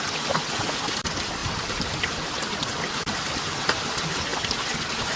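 Small rocky mountain stream fed by a spring, water trickling steadily over stones, with scattered small splashes.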